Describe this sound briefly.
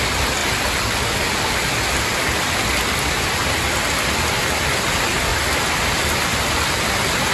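Steady rain falling, an even hiss with scattered drops.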